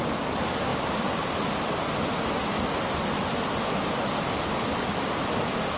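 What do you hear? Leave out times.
Mountain stream rushing over boulders in white-water rapids.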